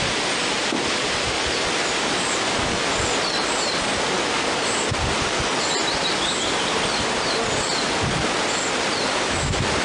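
Outdoor nature ambience: a steady hiss of background noise with small birds chirping in short, high calls every second or so. A few soft, low thumps come about half a second in, around four and a half seconds in and near the end.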